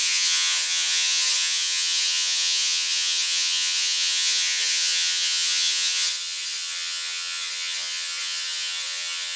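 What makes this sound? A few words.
frying oil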